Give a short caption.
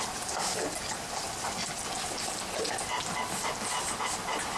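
Newborn Tornjak puppies suckling at their mother.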